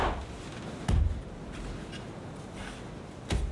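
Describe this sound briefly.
Wooden knocks as a door's top rail is worked down onto the mortise-and-tenon joints of its stiles: about seven sharp knocks with a dull thud under each, at uneven intervals.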